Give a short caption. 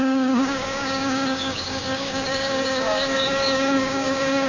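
A large black carpenter bee buzzing steadily, a low-pitched drone with a rich hum, as it bores a nest hole into a bamboo stick.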